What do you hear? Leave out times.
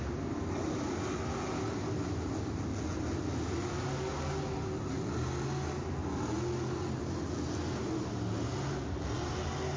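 Monster truck supercharged V8 engines revving again and again.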